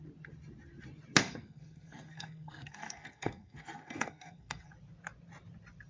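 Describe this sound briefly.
Handling noises of a blender motor being reassembled: cloth rubbing, and scattered clicks and knocks of metal and plastic parts as the motor is set back into the plastic base.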